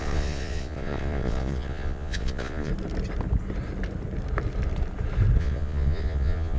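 Mountain bike riding along a dirt trail: a steady rumble of tyres and wind buffeting the microphone, with a few sharp clicks and rattles from the bike in the middle.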